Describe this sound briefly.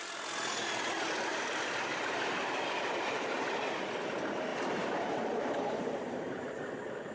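Class 37 diesel-electric locomotive 37 116 working hard under throttle.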